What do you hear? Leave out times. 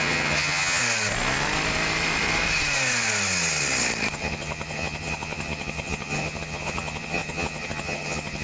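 Shingu 323 chainsaw's 32cc two-stroke engine idling.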